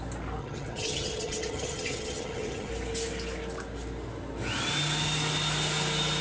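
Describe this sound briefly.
M7 railcar toilet running through its flush cycle.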